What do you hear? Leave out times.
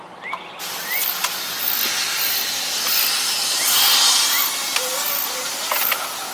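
Scattered small clicks and taps from handling the wooden pieces of a band saw box and a bottle of wood glue, over a steady high-pitched insect chorus.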